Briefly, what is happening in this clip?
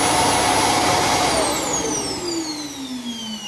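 Roomba s9+ Clean Base auto-empty dock running its suction motor to empty the docked robot's bin.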